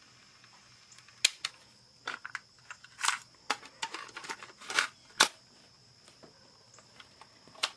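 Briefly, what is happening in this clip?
Sharp plastic clicks and clacks from a Panasonic RQ-V51 portable cassette player being handled: its transport keys pressed and released and its cassette door snapped shut. The clicks come singly and in pairs.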